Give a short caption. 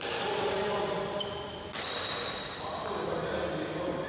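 A badminton rally.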